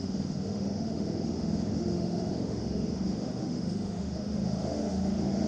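Steady low engine hum, slowly growing louder, with a steady high buzz above it.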